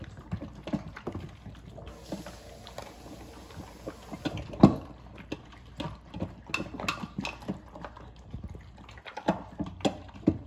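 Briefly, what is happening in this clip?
Two beagles eating from raised bowls with stainless steel liners: irregular crunching and clinking of food against the metal.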